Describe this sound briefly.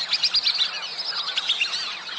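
A flock of whistling ducks calling, a dense chorus of many high, short whistles overlapping without a break.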